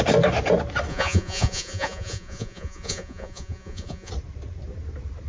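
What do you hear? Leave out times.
Hand tools and gloved hands working on the hoses and connectors around a car's fuel filter.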